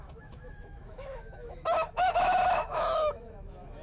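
Rooster crowing once, about two seconds in: a short first note, then a long drawn-out call with a brief break near its end, lasting about a second and a half.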